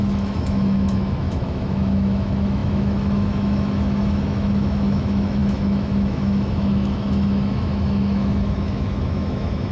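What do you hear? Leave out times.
Cabin noise inside an Embraer ERJ-145 taxiing: the steady hum of its Rolls-Royce AE 3007 turbofans at low power.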